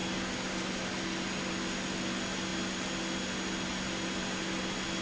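Steady machine hum and rushing noise from the cone calorimeter's gas-analysis rack running, its sampling pump and cold trap switched on, with a constant low tone underneath.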